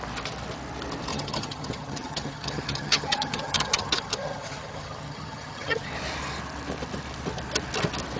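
A string of sharp taps and clicks, coming in clusters, with a quick, louder run of them near the end: a Shar-Pei's paws and claws striking the boards of a wooden dog-agility A-frame.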